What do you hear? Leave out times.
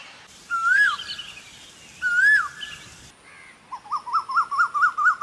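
Birds calling.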